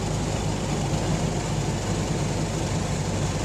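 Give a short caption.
An old tractor engine and a pull-type one-row corn picker running steadily together while picking standing dry corn.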